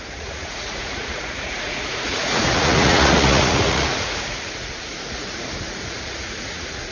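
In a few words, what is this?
ocean waves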